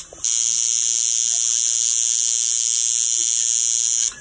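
A small handheld electric tool buzzing steadily, with short stop-start pauses: it cuts out briefly just after the start and again near the end.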